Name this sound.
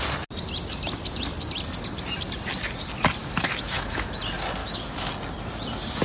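bird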